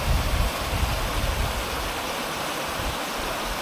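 Small rocky mountain stream running steadily over stones and little cascades, with wind buffeting the microphone in uneven gusts.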